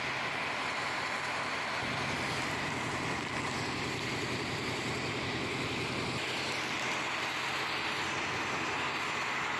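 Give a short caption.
Road traffic passing close by on a wet road.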